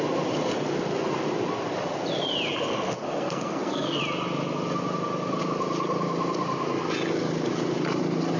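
Two short high-pitched animal calls falling in pitch, about a second and a half apart, over steady outdoor background noise with a faint wavering trill and a few light clicks.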